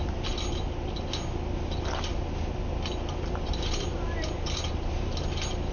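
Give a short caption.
Scattered light clicks and clinks as a plastic stackable RV stabilizer jack is set in place and tightened by hand against the camper's frame.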